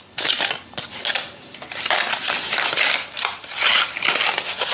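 Sunglasses packaging being handled by hand: irregular bursts of rustling, crinkling and scraping.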